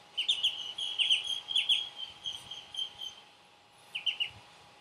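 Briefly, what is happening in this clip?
Duckling peeping.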